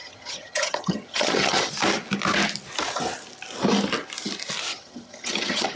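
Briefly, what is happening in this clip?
Box cutter slitting packing tape on a cardboard box.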